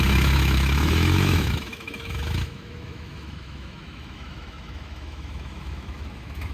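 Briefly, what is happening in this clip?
Swaraj 855 FE tractor's diesel engine being revved hard as the tractor is driven, the throttle opened and eased off several times so the engine note rises and falls in loud surges.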